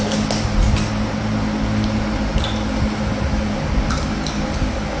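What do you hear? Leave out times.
Monkeys tearing at and chewing fresh lotus seed pods: scattered soft squishing and little crunchy clicks, over a steady low hum.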